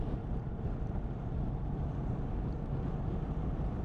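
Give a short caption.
Motorcycle engine running under way, its pitch drifting gently up and down with the revs, over a steady rumble of wind and road noise.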